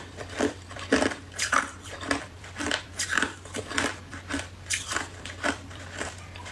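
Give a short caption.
Hard clear ice being chewed close to the microphone.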